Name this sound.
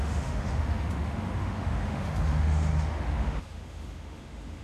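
car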